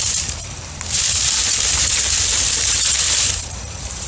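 Dried money plant (honesty) seed pods rattling with a dry, papery rustle as the stalk is shaken: a short burst at the start, then a longer one from about a second in that fades near the end.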